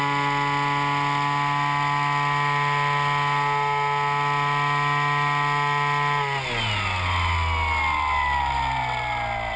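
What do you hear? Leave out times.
RC model airplane's engine and propeller heard from onboard, running steadily at high throttle.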